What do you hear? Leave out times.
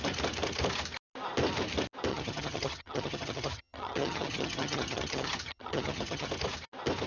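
Rapid, loud pounding of a fist on an apartment door.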